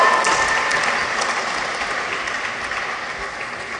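Audience applause in a large hall, dying away steadily over a few seconds, with a cheer from the crowd ending just at the start.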